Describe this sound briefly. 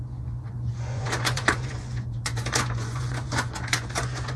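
Tissues being pulled from a cardboard box and crumpled in the hands.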